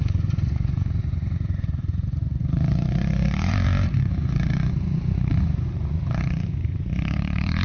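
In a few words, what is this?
dirt bike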